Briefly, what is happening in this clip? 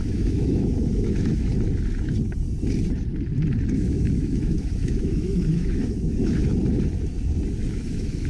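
Mountain bike riding downhill on a dirt trail: a steady, muffled rumble of wind and trail noise, as picked up by a GoPro in its housing.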